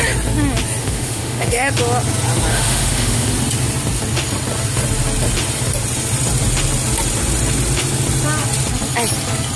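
A tricycle's motorcycle engine idling with a steady low rumble, with short snatches of talk over it.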